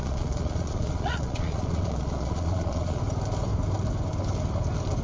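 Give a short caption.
Steady engine and road noise of a motor vehicle driving along a road at the pace of racing bullock carts.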